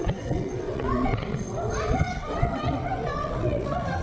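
Several riders on a river-raft water ride shrieking and laughing, with rushing, splashing water under their voices.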